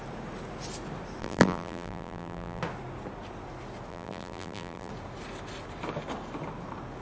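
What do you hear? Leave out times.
Scattered clicks, knocks and scrapes of a screwdriver working plastic screws out of a car's plastic wheel-arch liner.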